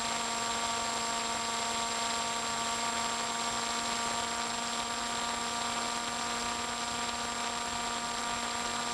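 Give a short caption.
Electric motor and propeller of an FPV drone in flight.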